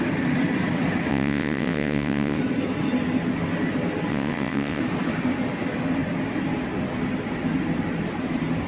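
Steady, loud street noise on a busy pedestrian street: a dense rumble with no single clear source.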